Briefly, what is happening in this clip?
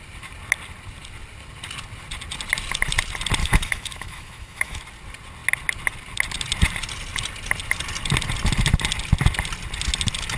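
Mountain bike clattering down a rough dirt singletrack: irregular sharp clicks and knocks as the bike rattles over bumps.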